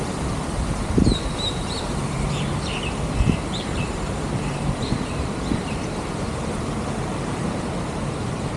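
Steady rushing wind and road noise from a bicycle ride, with a faint low hum coming and going. Small birds chirp several times in the first half, and there are a few brief thumps.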